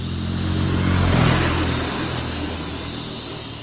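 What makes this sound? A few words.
rooster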